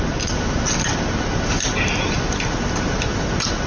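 Light, irregular clicks and taps of a metal fork against a ceramic plate as a grilled fish is picked apart, about two or three a second over a steady background hiss.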